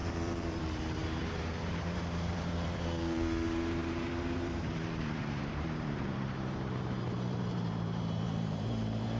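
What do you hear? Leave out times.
Pit bike engine heard from on board at speed, its revs climbing under acceleration and dropping off as it slows for corners, rising and falling several times.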